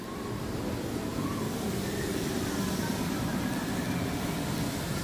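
City bus passing close by in street traffic: its engine and tyre noise swells about a second in and eases off near the end.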